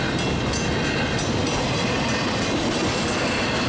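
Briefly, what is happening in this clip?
Freight train rolling past, its car wheels clattering steadily over the rail joints.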